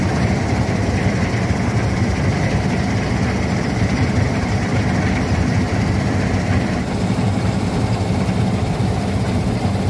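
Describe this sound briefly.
Combine harvester cutting triticale: its engine and threshing machinery run steadily, heard from the operator's seat, with a thin steady whine above the low drone.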